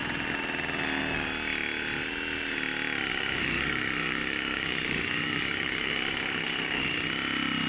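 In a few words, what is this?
reciprocating saw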